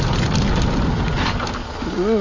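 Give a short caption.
Mountain bike rolling over a dry dirt singletrack: steady tyre and trail noise with constant rattling and clicking from the bike and the brush it passes.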